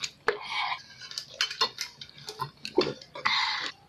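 A thin plastic water bottle being handled, with irregular sharp clicks and crackles as the plastic flexes and the cap is twisted, and a short burst of hiss near the end.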